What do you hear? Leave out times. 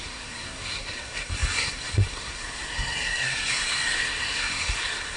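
Brushless 1200KV motor of an Arrma Limitless 1/7 RC car whining in several high-speed passes, the pitch rising as it speeds up and falling as it slows, on a 6S battery.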